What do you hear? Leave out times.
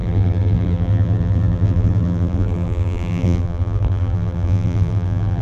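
Motorcycle engine running steadily as the bike is ridden, a constant low hum.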